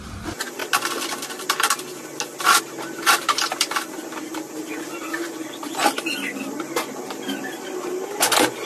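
Scattered light clicks and knocks of items being handled and set down on a kitchen counter as it is wiped clean, the loudest knock near the end, over a faint steady hum.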